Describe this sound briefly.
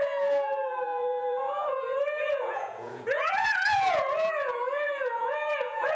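Huskies howling together in a chorus, several long wavering howls overlapping at different pitches, starting suddenly.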